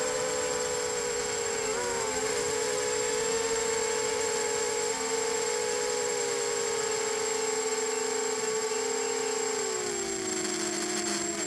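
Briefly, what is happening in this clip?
Brushless motors of an Emax FPV quadcopter whining as heard through its onboard camera.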